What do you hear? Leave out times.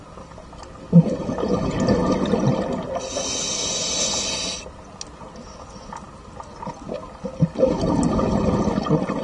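Scuba diver breathing underwater through an open-circuit regulator.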